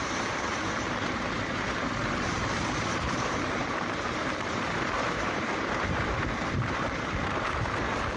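Wind rushing over the microphone of a moving motorcycle, a steady rough hiss with road and vehicle noise underneath, and a single short thump late on.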